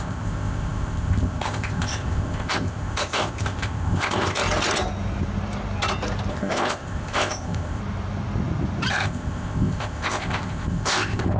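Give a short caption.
Volvo wheeled excavator's diesel engine running steadily, with irregular sharp metallic clanks from its yellow track-laying attachment handling the rails and sleepers.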